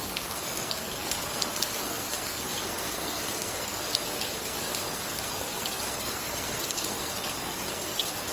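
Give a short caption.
Heavy tropical rain pouring onto a wet tiled terrace and garden foliage: a dense, steady hiss of splashing drops.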